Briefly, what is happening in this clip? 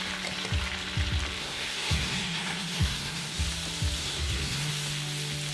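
Leafy greens and herbs stir-frying in hot oil in a stainless-steel wok over high heat: a steady sizzle, with a metal spatula tossing and scraping them.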